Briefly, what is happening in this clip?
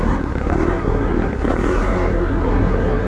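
Off-road motorcycle engine running and revving.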